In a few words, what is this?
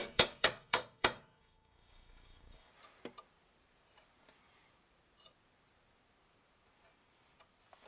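metal tapping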